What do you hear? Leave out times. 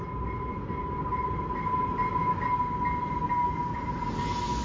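A diesel locomotive drones steadily at idle while a Talgo passenger train approaches and passes at speed.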